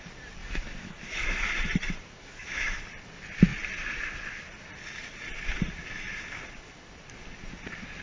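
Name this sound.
skis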